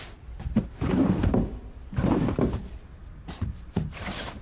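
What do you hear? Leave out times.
A box being shoved and dragged along a floor in a series of short scrapes, with knocks and thunks between them.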